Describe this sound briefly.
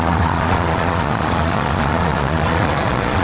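Steady street traffic noise from cars on the road beside the pavement, swelling and fading slowly, with a few sharp clicks or knocks.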